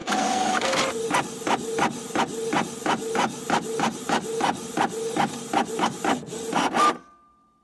Sound effects > Objects / House appliances
canon pixma print regular
Recording of a Canon Pixma TS3720 all-in-one printer. To get this recording, the microphones were placed inside the edge of the printer. Then we set the printer off. Do not attempt this yourself without an expert assisting you, as I had a printers expert with me when setting this up.
work, ASMR, nostalgia